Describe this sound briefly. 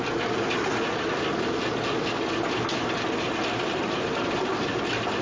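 Homemade circular sawmill running, its large blade sawing lengthwise through a log as the carriage feeds it past. A steady mechanical din with a crackle of cutting.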